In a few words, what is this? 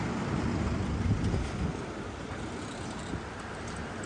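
traffic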